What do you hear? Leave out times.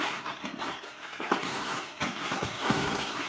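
Plastic cling film crinkling and crackling as gloved hands unwrap it from a wrapped piece of meat.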